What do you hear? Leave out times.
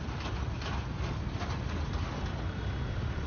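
Street traffic on the road below: motorcycles and cars passing with a steady low engine rumble over the general noise of the street.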